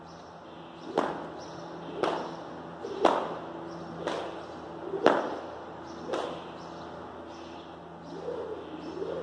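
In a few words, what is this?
smack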